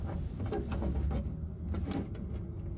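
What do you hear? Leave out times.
A few light plastic clicks as the snap-in hole plug in the top of a pinball back box is squeezed by its tabs.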